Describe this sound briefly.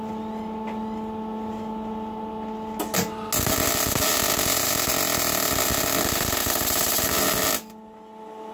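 Arc welding a steel nut onto a BMW E36 front subframe.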